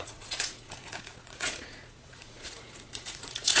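Foil booster pack wrapper crinkling as a Japanese Pokémon card pack is picked up and handled: a few short, faint rustles, then a louder crinkle near the end.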